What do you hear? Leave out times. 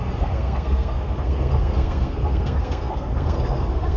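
Scania K360 coach running on the highway, heard from aboard: a steady low engine drone with road and tyre noise.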